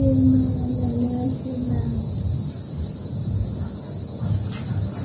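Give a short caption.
Dense, steady insect chorus: an unbroken high-pitched hiss over a low background rumble.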